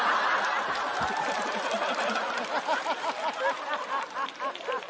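Audience laughing and clapping after a punchline: a dense burst of laughter and applause that thins into separate voices laughing.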